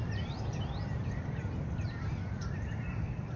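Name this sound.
birds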